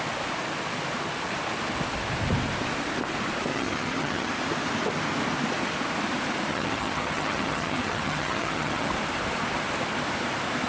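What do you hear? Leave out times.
Small waterfall splashing down mossy rock into a shallow rocky stream.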